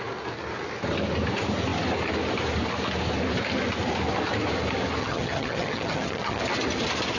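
A small engine running steadily with a rattling clatter, getting louder about a second in.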